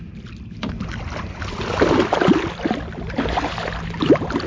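Water splashing and sloshing beside a kayak as a hooked muskie thrashes at the surface near the boat. The splashing is loudest in the middle, with a sharp splash about four seconds in.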